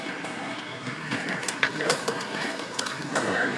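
Indistinct background voices over a steady hum, with scattered sharp clicks and knocks from the camera being handled and moved.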